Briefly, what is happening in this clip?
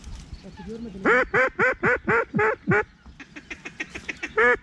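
Duck quacks.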